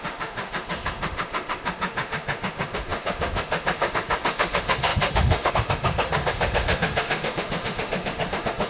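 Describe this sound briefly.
GWR 0-6-2T steam tank locomotive No. 5643 approaching under steam, its exhaust beats coming in a quick, even rhythm that grows louder as it nears.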